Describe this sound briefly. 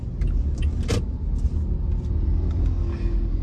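Car cabin noise while driving: a steady low rumble of engine and tyres, broken by a few sharp clicks or knocks.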